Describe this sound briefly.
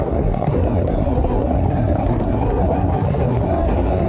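Steady rush of wind on the microphone in the open cockpit of a flex-wing microlight trike in flight, with the engine's drone underneath.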